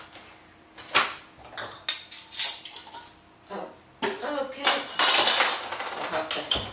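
Metal canning-jar screw bands and glass mason jars clinking as they are handled in a cardboard box: a few separate clinks in the first half, then a denser stretch of rattling and clatter.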